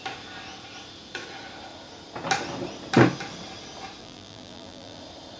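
Light clicks and knocks from hands working at a wooden radiogram cabinet, with a louder thump about halfway through, over near silence.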